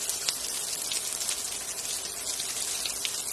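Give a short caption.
Light rain falling steadily: an even, high hiss with many separate drops ticking through it.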